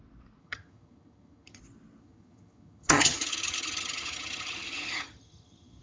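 Plastic lens front cap dropped onto a hard desktop, hitting and then rattling and wobbling against the surface for about two seconds before it stops suddenly, like a dropped coin settling. A small click comes just under a second in.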